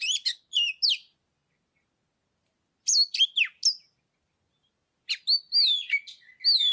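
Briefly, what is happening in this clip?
Oriental magpie-robin (kacer) singing.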